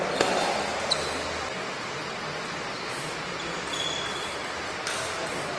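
Table tennis ball strikes: two sharp clicks about two-thirds of a second apart near the start, and another about five seconds in, over steady hall noise and faint voices.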